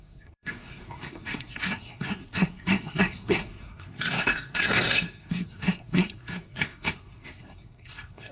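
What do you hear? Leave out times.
Knife blade scraping the hair off a dead piglet's skin: a fast series of short, rasping strokes.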